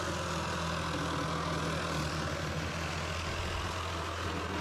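Engine idling steadily, a constant low drone that holds the same pitch and level throughout.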